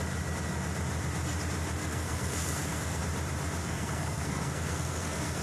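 Ship's machinery running with a steady, loud low drone.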